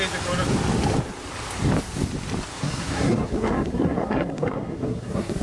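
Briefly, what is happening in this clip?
Wind buffeting the camera microphone in uneven gusts, a low rumble that swells and drops throughout.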